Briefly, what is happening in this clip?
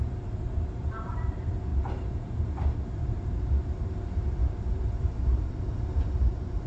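Fujikyu 6000-series electric train pulling into the platform: a steady low rumble of wheels and running gear with a high hiss building and a few sharp clicks of wheels over the rails.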